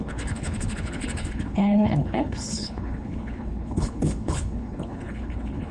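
A coin scratching the coating off a paper scratch-off lottery ticket, with quick rasping strokes through the first second or so. A few sharp clicks follow around four seconds in.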